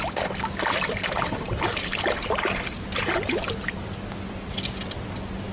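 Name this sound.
fish splashing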